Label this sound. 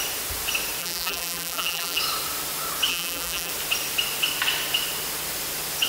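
bird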